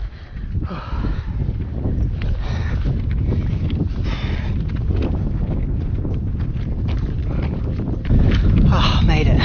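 A runner's heavy breathing while climbing a steep hill in the heat, with footsteps on the track and wind buffeting the microphone. The wind rumble gets louder near the end.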